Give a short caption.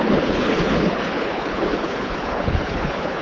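Shallow river running over a stony riffle: a steady rush of moving water.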